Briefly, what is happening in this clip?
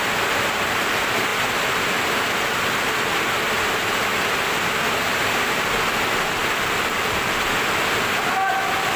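Steady, loud rushing noise.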